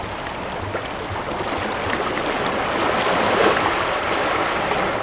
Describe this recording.
sound of the tide, Small fishing port, Birdsong, Sound of the waves, Zoom H2n MS +XY